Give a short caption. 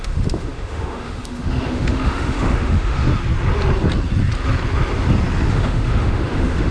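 Wind buffeting the microphone of a camera on a GT Fury downhill mountain bike riding fast down a dirt jump trail, with tyre noise on the hard-packed dirt and rattles and knocks from the bike.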